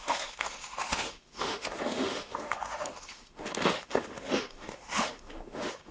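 Biting and chewing a chocolate chip cookie sandwich filled with marshmallow: irregular crunches several times a second, with brief lulls between bites.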